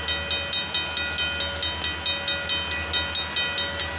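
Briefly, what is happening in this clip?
Three EMD diesel locomotives, led by an SD40-2, approaching under power.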